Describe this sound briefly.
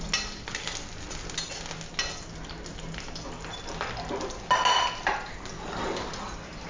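Chillies sizzling as they fry in oil in a hot kadai, with a metal spatula stirring and scraping irregularly against the pan.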